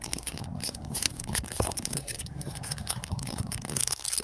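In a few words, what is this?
crunching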